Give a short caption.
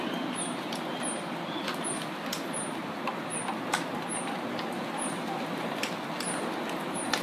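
Wind rustling through the leaves of a mango tree in a steady hiss.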